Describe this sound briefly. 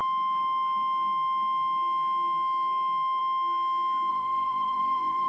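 Emergency weather-alert tone, the NOAA Weather Radio warning alarm tone.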